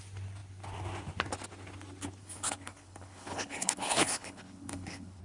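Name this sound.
handling noise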